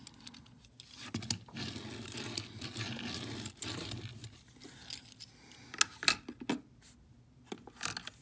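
Hands handling a small die-cast metal toy car: rubbing and scraping as it is turned in the fingers and set down on the tabletop, then several short, sharp clicks and taps in the second half.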